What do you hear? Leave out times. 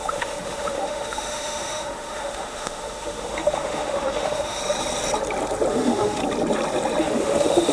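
Bubbling and gurgling of scuba divers' exhaled air from their regulators, recorded underwater through a camera housing.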